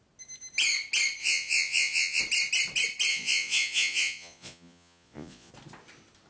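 A rapid, even run of loud, high-pitched squeaks, about five a second for nearly four seconds, from a yellow squeaky rubber toy. Faint knocks follow.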